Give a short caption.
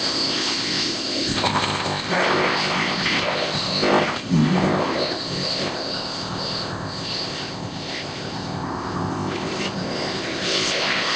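Radio-controlled model helicopter flying overhead.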